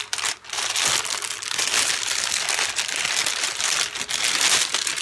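Clear plastic packaging bag crinkling and crackling continuously as hands pull a spinning reel out of it.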